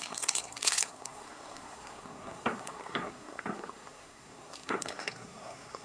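Thin liquid poured from a glass measuring cup into a pot of thick lentil soup for about the first second. Then a wooden spoon stirs the soup, with a few light knocks and scrapes against the enamelled pot.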